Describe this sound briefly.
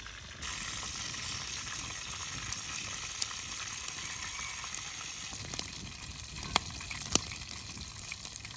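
Beef-stuffed eggplant rolls sizzling in a frying pan over an open wood fire, with a few sharp clicks.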